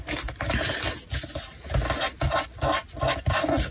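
Scrapbook paper pages rustling and scraping as hands smooth them flat and press tape down along the join, with a few light taps.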